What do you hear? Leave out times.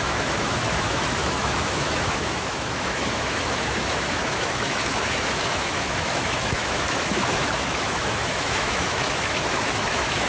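Floodwater rushing across a street: a steady noise of fast-running water.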